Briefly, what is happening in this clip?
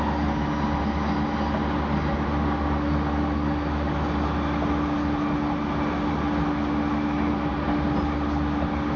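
JR East E231 series suburban train standing still with its onboard equipment running.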